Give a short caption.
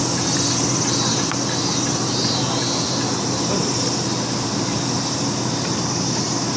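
Summer outdoor ambience of insects buzzing steadily in a high pitch.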